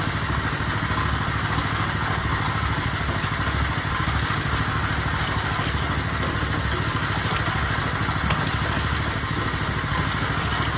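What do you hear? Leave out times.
Engine running steadily at an unchanging speed.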